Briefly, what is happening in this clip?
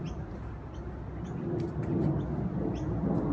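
Birds chirping in short repeated calls over a steady low rumble of outdoor background noise.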